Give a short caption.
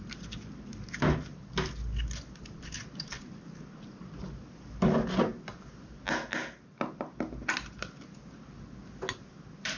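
Clear slime being handled and mixed: irregular sticky clicks, pops and crackles.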